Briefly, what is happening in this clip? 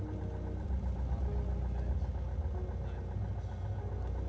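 Light aircraft's piston engine running at low power, heard from inside the cabin.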